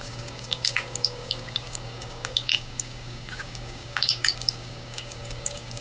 Sound effects > Human sounds and actions
Lotion being squelched in hand recorded on my phone microphone the OnePlus 12R